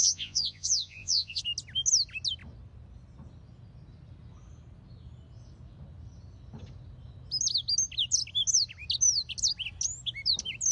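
Black-throated canary singing: two bursts of rapid, quick down-slurred high notes, one about three seconds long at the start and another beginning about seven and a half seconds in, with a pause between.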